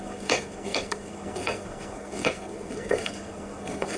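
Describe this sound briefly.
Chef's knife cutting an onion on a wooden cutting board.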